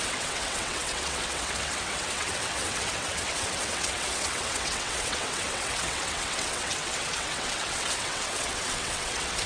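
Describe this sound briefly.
Steady, rain-like hiss with faint scattered ticks, even in level throughout.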